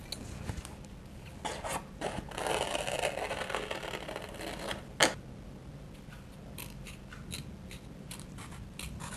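Scissors snipping paper, faintly, as a small circle is cut out of a sheet of coloured paper, with soft rustling of the sheet early on and one sharp click about four and a half seconds in.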